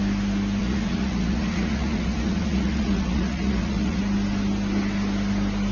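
A steady low machine hum with an even hiss over it, unchanging throughout.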